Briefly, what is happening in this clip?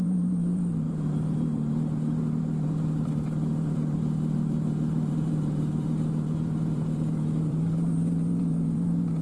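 2008 Ford F-250's 6.4-litre Power Stroke twin-turbo V8 diesel pulling hard up a steep grade with about 12,000 pounds in tow, heard inside the cab.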